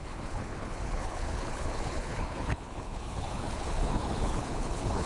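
Steady wind rushing over the rider's microphone on an electric scooter at speed in the rain, with one sharp click about two and a half seconds in.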